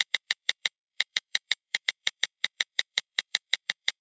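A fast, even run of identical short clicks, about six a second, with a brief break about a second in.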